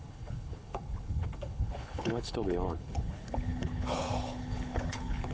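Wind buffeting the microphone on an open boat, a constant low rumble, with a brief voice a couple of seconds in and a steady low hum through the second half.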